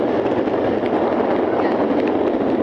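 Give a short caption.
Steady rush of wind on the microphone from a moving motorcycle.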